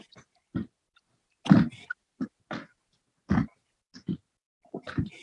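People doing squat jumps on a wooden floor: short bursts of landing thuds and effortful, grunting breaths, about one a second.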